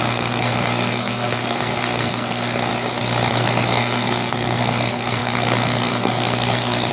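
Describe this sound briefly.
Stick-welding arc crackling and hissing as a brass cast-iron welding rod is run on cast iron, on DC electrode positive at about 85 amps, over a low transformer hum.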